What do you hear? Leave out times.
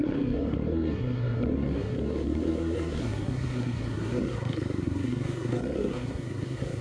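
Dirt bike engine running through slow, technical trail riding, the throttle opened and closed in short bursts so the engine note keeps rising and dropping.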